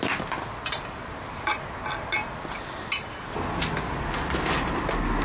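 Light, sharp metallic clicks and taps, irregularly spaced, from work on a bicycle's steel stem and headset; the loudest comes about a third of half a second in. From a little past halfway the clicks give way to a low, steady background with a few small clicks.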